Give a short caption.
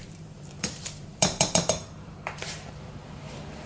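Kitchenware being handled: scattered sharp clinks and knocks.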